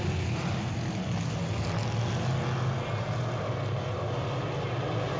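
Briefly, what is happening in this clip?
A field of dirt-track stock cars racing around the oval, their engines running together at speed in a steady, loud drone.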